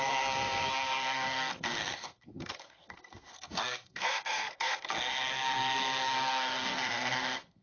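Cordless DeWalt drill running under load as it drives a clamp-on tyre tool at a tractor wheel rim: two runs of about two seconds each, with a pause of about three seconds between them. The second run spins up in pitch, then holds steady.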